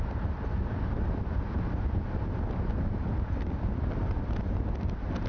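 Wind rushing over the microphone of a camera on a moving car, with road noise from the car, making a steady low rumble.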